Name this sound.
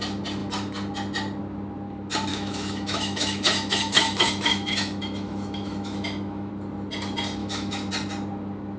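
utensil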